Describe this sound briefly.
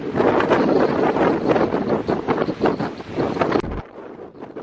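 Strong gusty wind buffeting the camera's microphone.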